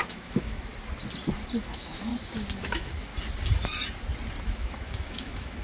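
A small bird chirping, a quick series of short high calls in the first half, with a few light clicks over a low rumble.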